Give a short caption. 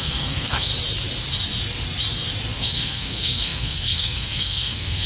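A steady, high, hissing chorus of insects chirping in grass.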